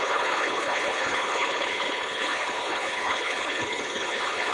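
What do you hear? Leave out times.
Wood lathe spinning a wood blank while a 1¾-inch Forstner bit in the tailstock quill bores into it: a steady rasping cut, with a faint steady whine under it.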